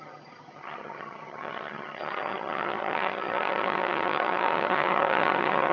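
Aircraft tow tractor moving a Lockheed L-1011 TriStar, with the engine noise of the tug and the airliner's auxiliary power unit growing louder in a few steps as they come closer.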